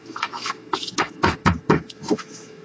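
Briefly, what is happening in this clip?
Trading cards in plastic sleeves being handled and set down on a wooden table.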